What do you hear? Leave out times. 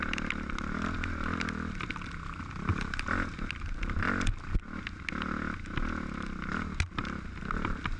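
Dirt bike engine heard from a helmet-mounted camera, revving up and down as it rides a rough, muddy trail, with frequent knocks and clicks from the bumps.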